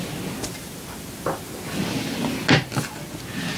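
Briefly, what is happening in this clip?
Wooden dresser drawers slid open and pushed shut, with four sharp knocks of the drawers.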